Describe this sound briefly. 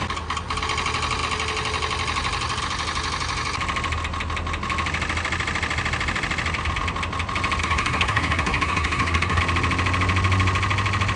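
Road traffic: engines and tyre noise of passing cars and trucks, a steady low rumble.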